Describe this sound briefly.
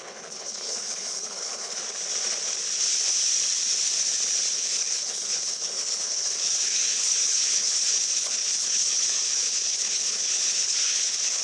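Steam hissing steadily from low down around the cylinders and wheels of the LMS Princess Coronation Pacific 46233 Duchess of Sutherland as it stands.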